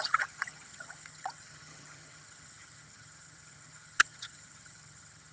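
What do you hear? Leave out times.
Water sloshing and splashing in short, irregular bursts as fish churn the surface of a shallow pond, over a steady low hum.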